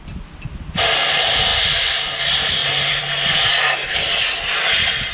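Compressed-air blow gun on a shop air hose blasting into an open engine block, a loud steady hiss that starts about half a second in, blowing out dust and debris. Faint handling clatter comes before it.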